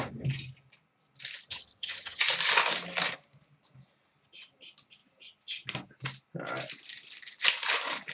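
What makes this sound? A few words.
wrapper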